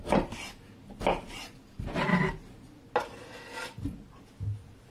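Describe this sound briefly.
Kitchen knife cutting a peeled potato on a wooden cutting board.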